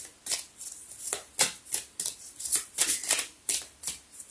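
Deck of tarot cards being shuffled overhand by hand: soft, short card flicks and slaps, about three a second and unevenly spaced.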